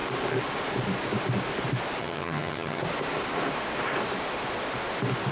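Kitchen knife cutting a pan-fried Chinese pancake on a plastic cutting board: faint, irregular soft knocks and scrapes of the blade through the dough and against the board.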